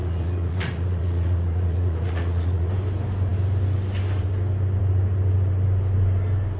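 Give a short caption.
Otis 2000 H hydraulic lift car running.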